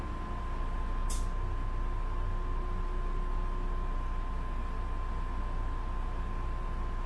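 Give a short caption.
Interior of a moving city bus: steady low engine and road rumble with a constant high whine.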